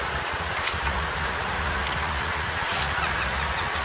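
Wind buffeting the microphone in uneven gusts, with a few light clicks as a fishing rod is handled and put together.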